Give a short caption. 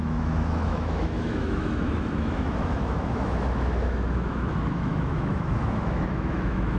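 Steady road traffic on a busy city avenue: car and van engines and tyres passing close by, their low hum swelling and fading as vehicles go past.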